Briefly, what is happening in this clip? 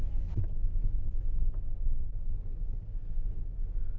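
Car driving slowly over rutted snow and slush, heard from inside the cabin: a steady low rumble.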